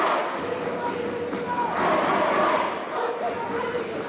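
Crowd of spectators and coaches shouting and calling out, many voices overlapping and swelling in waves.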